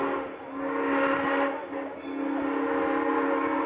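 Steam whistle of Valley Railroad No. 97, a 2-8-0 Consolidation steam locomotive, blowing as it approaches: a loud, steady pitched whistle in three blasts, two of about a second each and then a long one.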